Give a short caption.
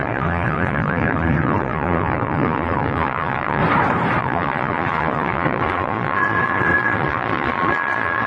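Loud, steady roar of low-flying military aircraft overhead.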